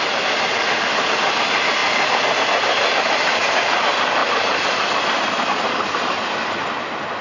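Empty intermodal flatcars at the tail of a Florida East Coast freight train rolling past, wheels running over the rails. The sound fades away over the last couple of seconds as the end of the train goes by.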